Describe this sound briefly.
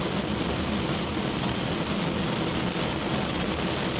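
Rain hitting a car's windscreen and roof, heard from inside the cabin while driving on a wet road, over a steady low hum of engine and tyres. Faint individual drop ticks sound through the rain noise.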